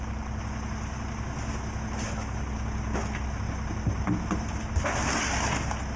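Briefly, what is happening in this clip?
Rear-loader garbage truck's diesel engine idling, with scattered knocks as trash is dropped into the hopper.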